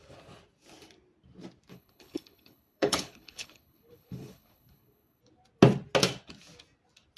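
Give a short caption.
Felt-tip marker rubbing on pattern paper as it is drawn along a clear plastic curve template.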